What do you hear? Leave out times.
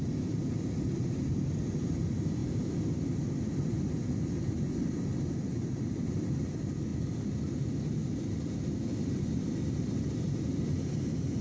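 Airliner cabin noise during the climb after takeoff: a steady low rumble of engines and rushing air with a fainter hiss above it.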